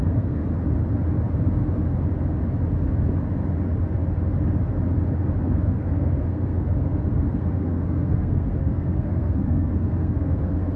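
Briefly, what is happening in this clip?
A steady low rumble with a faint low hum in it, continuous and even in level.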